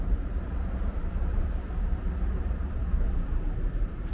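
Steady low rumble of outdoor background noise, with a hiss above it and no distinct events.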